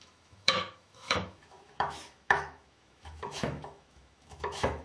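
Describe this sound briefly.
Kitchen knife cutting carrot strips on a wooden cutting board.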